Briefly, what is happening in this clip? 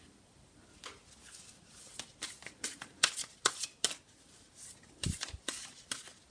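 A deck of tarot cards being shuffled by hand.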